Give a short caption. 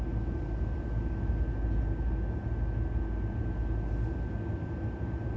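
Tram running on its rails, heard from inside the cabin: a steady low rumble with a constant high tone throughout.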